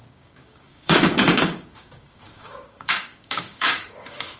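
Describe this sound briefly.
Trim strip being pried and pulled off the edge of a car's vinyl-top roof by hand.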